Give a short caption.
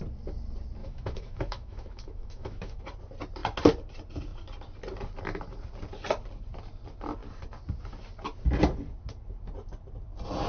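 Hands handling and opening a cardboard trading-card box.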